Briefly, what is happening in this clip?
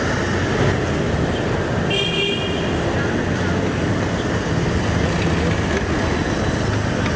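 Busy street traffic: motorbikes and cars running past, engines steady.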